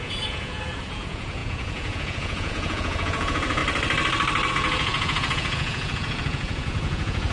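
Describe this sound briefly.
Busy street traffic.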